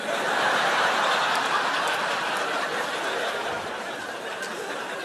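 Comedy club audience laughing after a punchline, loudest at the start and slowly dying down.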